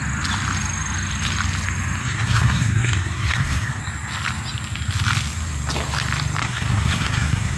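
Field ambience: a thin, steady high-pitched insect drone over a low rumble, with scattered footsteps and clicks on dry ploughed soil. The sharpest clicks come about three and a half and about six and a half seconds in.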